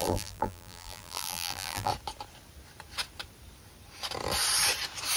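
Paper pages of a book being turned and handled: faint rustles and short swishes in the first two seconds, then a longer rustle about four seconds in.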